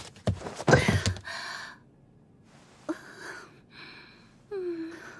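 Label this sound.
woman's voice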